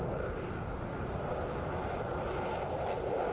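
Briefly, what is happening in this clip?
F-22 Raptor taking off, its twin Pratt & Whitney F119 turbofans at takeoff power.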